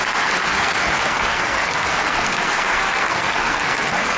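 Concert-hall audience applauding steadily after an operetta duet with orchestra.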